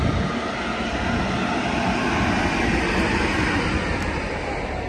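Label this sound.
train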